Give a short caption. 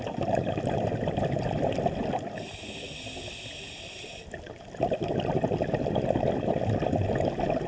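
Scuba diver breathing through a regulator underwater: a short hissing inhale.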